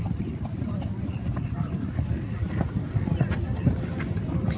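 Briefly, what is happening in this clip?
Hoofbeats of a grey dressage horse moving on sand arena footing: a run of dull, irregular thuds.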